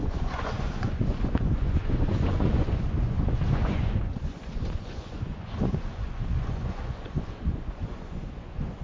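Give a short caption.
Wind buffeting the microphone of a moving skier, with the skis scraping and hissing over packed snow in repeated surges through the turns.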